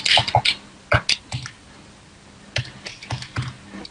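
Soft key clicks, like typing on a keyboard: about half a dozen quick taps in the first second and a half, then a few fainter ones near the end.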